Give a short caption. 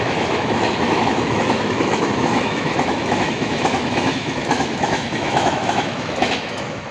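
Train horn sounds a short blast.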